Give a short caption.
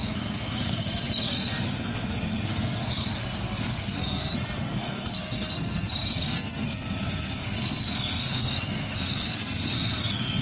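Motorcycles pulling three-wheeled carts running slowly past on a wet road in rain, a steady low rumble with a hiss over it. A thin high whistling tone wavers up and down through most of it.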